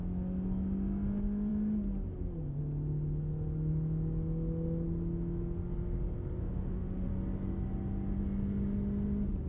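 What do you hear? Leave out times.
BMW E36 3 Series engine heard from inside the cabin, driven on track.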